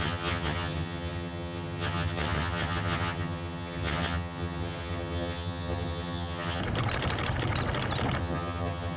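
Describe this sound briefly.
Railway coaches rolling slowly along jointed track behind a Class 09 diesel shunter.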